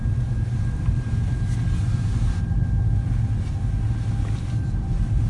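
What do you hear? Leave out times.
Toyota Crown Hybrid driving slowly, heard from inside the cabin: a steady low road and tyre rumble with a faint, thin, steady whine above it.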